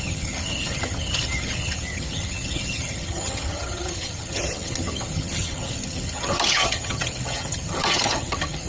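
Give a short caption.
Bajaj Discover 100's single-cylinder four-stroke engine being kick-started without catching.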